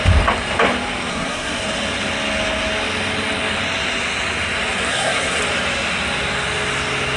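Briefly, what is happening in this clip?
Distant excavator-type log loaders at work, their diesel engines and hydraulics running as a steady drone with a few faint held tones.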